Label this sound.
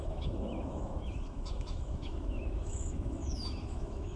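cedar waxwing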